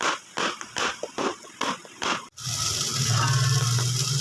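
A quick, irregular run of sharp knocks from a metal cake tin being handled and tapped on the counter. About two and a half seconds in, this gives way suddenly to a steady hiss with a low hum.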